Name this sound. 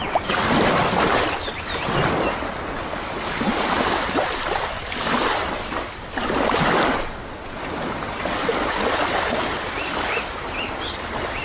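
water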